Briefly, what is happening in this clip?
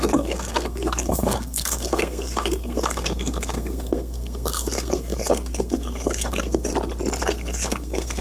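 Close-miked chewing of a mouthful of honey-dipped cheese pizza: irregular crisp crunches and wet mouth sounds.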